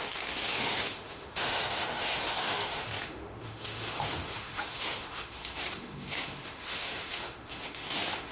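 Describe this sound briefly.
Thin plastic food wrappers crinkling and rustling as burgers are unwrapped by hand, in irregular bursts with a few short pauses.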